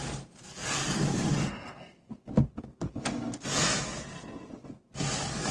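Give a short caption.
Rubbing and scraping handling noise in three long bursts, with a few light clicks and knocks between them.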